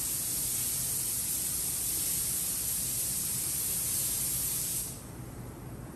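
Gravity-feed spray gun hissing as compressed air sprays a coat of clear base coat onto the car's body. The spray stops about five seconds in and starts again near the end, over a steady low hum.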